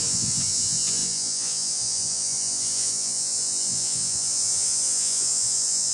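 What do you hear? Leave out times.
Steady high-pitched drone of an insect chorus, such as cicadas or crickets.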